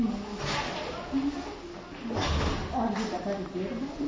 health care center, reception, Karoliniskes, Vilnius, Lithuania
healthcare center, poliklinika, Lietuva, Vilnius, Lithuania